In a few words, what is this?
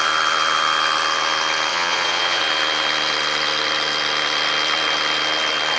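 impact driver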